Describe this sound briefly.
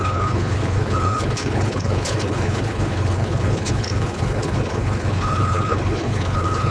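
Case backhoe engine running steadily while the forward-reverse shift lever is moved.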